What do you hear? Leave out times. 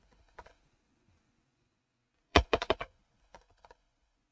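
Computer keyboard keystrokes.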